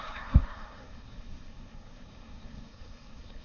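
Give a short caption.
Wild turkey toms gobbling, about six rattling gobbles in three groups, some following straight on from one another. A low thump.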